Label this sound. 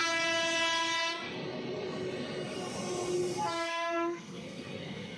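train horn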